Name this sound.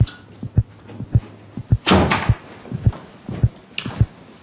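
film soundtrack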